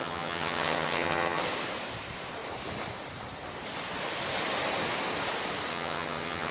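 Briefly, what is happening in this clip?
Small waves breaking and washing up a sandy beach.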